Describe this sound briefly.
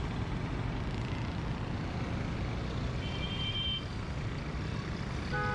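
Busy road traffic: a steady mix of engines and tyre noise.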